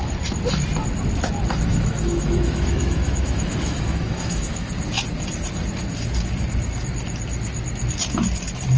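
A cricket chirping steadily in a fast, even pulse over a low background rumble, with scattered light clicks and a couple of dull knocks about nine seconds in.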